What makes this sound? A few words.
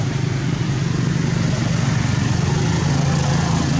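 vehicle engine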